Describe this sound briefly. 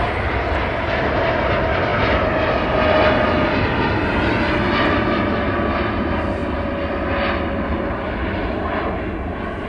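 Boeing 787-9 Dreamliner's twin jet engines at take-off thrust as the airliner lifts off and climbs away.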